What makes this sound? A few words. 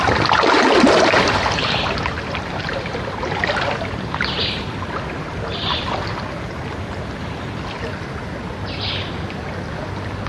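river water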